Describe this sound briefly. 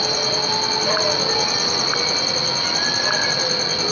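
Crickets trilling faintly and steadily in the background, a high-pitched pulsing trill.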